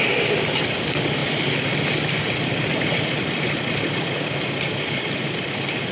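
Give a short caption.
Steady outdoor background noise: a continuous high-pitched thin tone over a low steady hum, with a few faint clicks.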